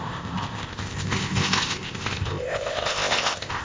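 Black plastic shipping mailer crinkling faintly as fingers pick at its edge to open it.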